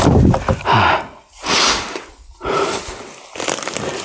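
A man breathing hard in a few heavy gasps and exhalations, out of breath from the effort of lowering a heavy wooden boat by hand.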